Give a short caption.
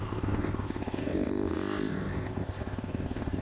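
Dirt bike engine revved hard in two rising-and-falling surges.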